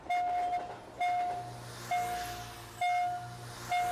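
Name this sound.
crossing bell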